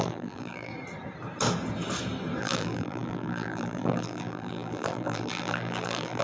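Cardboard box being opened by hand: the inner sleeve slid out and its card flaps folded open, giving a few sharp taps of the card early on and then a run of small scraping rustles.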